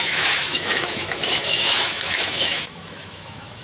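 Loud steam hiss with a crackling sizzle from a wok of broth boiling hard, cutting off suddenly a little before the end.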